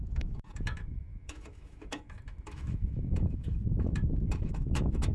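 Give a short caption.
Irregular metallic clicks and clinks of hand tools and engine parts being handled during engine reassembly, over a steady low rumble.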